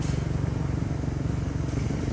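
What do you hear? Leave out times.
Dual-sport motorcycles running on a dirt road, their engines a steady drone.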